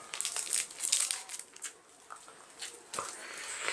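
Crinkling and tearing of a chewing-gum wrapper as a piece is unwrapped by hand, busiest in the first two seconds, then quieter with a single click near the end.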